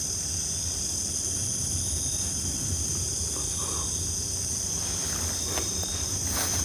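Steady chorus of night insects, a continuous high-pitched trilling, with a low rumble underneath.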